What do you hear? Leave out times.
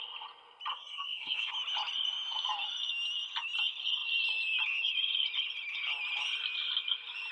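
Experimental extended-technique voice.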